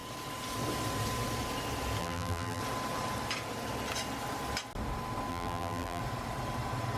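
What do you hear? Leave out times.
Steady stir-fry noise from a wok on a gas stove: a constant hiss with a low hum underneath.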